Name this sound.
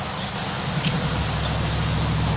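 ambient noise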